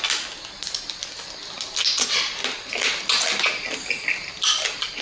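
Close-miked chewing and sucking on fresh blue swimming crab meat, heard as a run of irregular sharp clicks and mouth noises.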